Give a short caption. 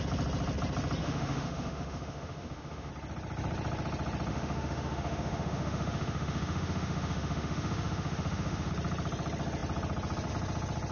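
Outrigger fishing boat's engine running steadily under way while trolling.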